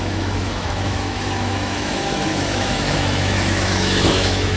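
A motor vehicle's engine running close by, a steady low hum that swells slightly about three and a half to four and a half seconds in.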